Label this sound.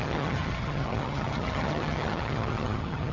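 waves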